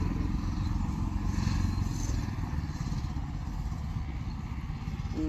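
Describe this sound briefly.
A steady low rumble runs throughout, with brief faint voices now and then.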